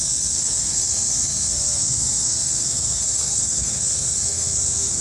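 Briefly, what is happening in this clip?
A steady, high-pitched chorus of insects, unbroken throughout.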